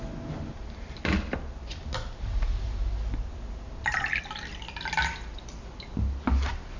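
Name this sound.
pouring liquid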